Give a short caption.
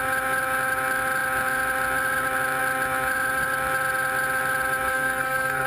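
Drone's electric motors and propellers running steadily while it hovers, picked up by the camera on board: a constant whine made of several held tones that stay level throughout.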